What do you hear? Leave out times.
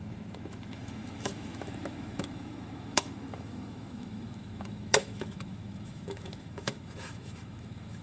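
Scissors snipping the clear plastic fasteners that hold a small doll in its cardboard box, with the box and plastic being handled: about a dozen sharp, separate clicks and snips at uneven intervals, over a steady low hum.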